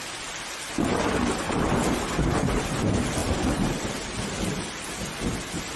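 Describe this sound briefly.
Steady rain with thunder.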